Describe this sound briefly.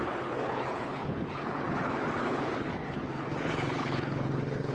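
Road traffic passing close by.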